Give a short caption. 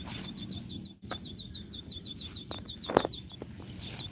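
A fast, high-pitched chirping trill from a small animal, repeating on and off, over low steady background noise, with sharp clicks and knocks now and then.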